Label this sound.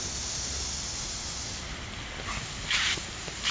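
fire hydrant spray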